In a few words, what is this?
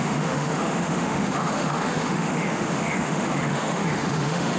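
birds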